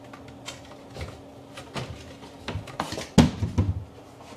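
Kitchen wall-cabinet door opened and shut and a plate taken out: a run of light clicks and knocks, with a louder clatter a little past three seconds in.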